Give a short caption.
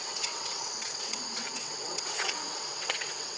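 Steady high-pitched drone of a forest insect chorus, holding two even pitches without a break, with scattered faint clicks over it.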